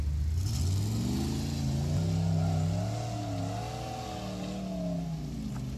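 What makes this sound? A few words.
truck engine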